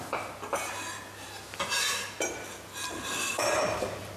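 Kitchen utensils clinking and scraping against stainless steel bowls and pans, in scattered knocks, the loudest about three and a half seconds in.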